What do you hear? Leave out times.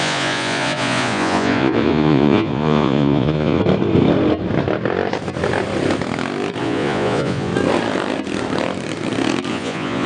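Dirt bike engines revving up and down, mixed with the voices of a crowd of spectators.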